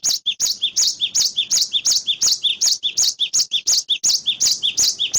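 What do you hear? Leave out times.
Cinereous tit (gelatik batu) singing a loud, shrill, rapidly repeated two-note phrase.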